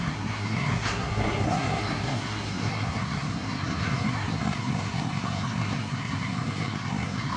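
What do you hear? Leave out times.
Komatsu PC78UU mini excavator's diesel engine running steadily as it digs and loads dirt into a dump truck, with a few short knocks of soil and bucket along the way.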